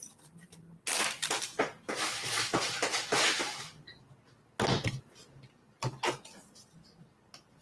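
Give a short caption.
Intermittent rustling, crinkling and knocks of trading-card packaging being handled and opened, in scattered bursts with short pauses between them.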